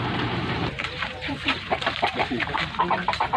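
Chickens clucking in short, rapid calls from about a second in, after a steady low hum stops.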